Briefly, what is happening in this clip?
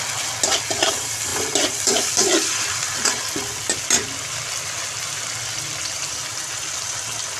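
Sliced onion and aromatics frying in hot oil in a wok, a steady sizzle.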